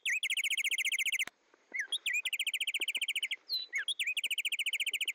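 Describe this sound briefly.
A caged black-striped sparrow (tumba yegua or tico tico) singing loudly and close up. Each phrase opens with a few sliding whistled notes and runs into a long, very fast, even trill.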